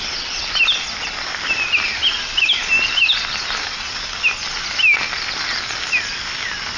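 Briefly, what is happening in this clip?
Outdoor natural ambience.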